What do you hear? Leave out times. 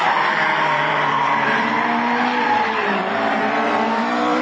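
Rear-wheel-drive car drifting: its engine revs climb and drop over and over as the driver works the throttle through the bends, over a continuous squeal and hiss of tyres sliding sideways.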